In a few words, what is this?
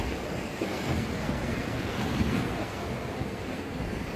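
sea waves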